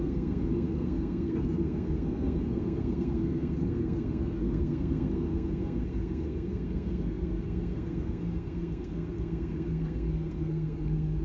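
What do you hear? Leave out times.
Boeing 737-800 cabin noise while taxiing: a steady low rumble of the CFM56-7B engines at taxi power, heard from inside the cabin at a window seat.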